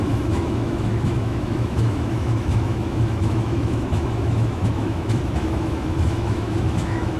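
Passenger train rolling slowly out of a station, heard at an open coach door: a steady low drone with irregular clicks and clacks from the wheels on the track.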